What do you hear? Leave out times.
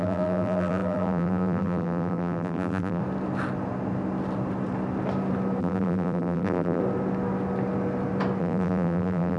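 DTF printer running as it prints a nozzle check pattern on film: a steady machine hum, with faint whines from its motors that come and go and a few light clicks.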